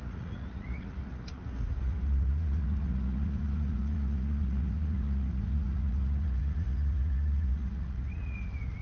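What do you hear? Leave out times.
Car engine and road noise heard from inside the cabin while driving.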